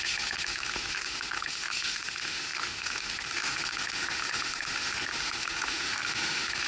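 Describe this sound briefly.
Skis sliding through snow, a steady crackling hiss with many small clicks, heard through a pole-held action camera.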